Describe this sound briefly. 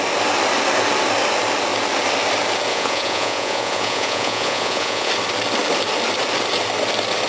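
Stainless steel inclined screw auger conveyor running steadily while conveying aluminium sulphate granules: a continuous mechanical running noise of the drive and screw with the granules moving through it.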